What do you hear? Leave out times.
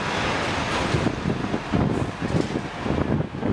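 Dense city street traffic and the running engine of a double-decker bus, heard from its open top deck as it moves slowly through traffic.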